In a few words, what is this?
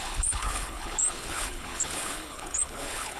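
bird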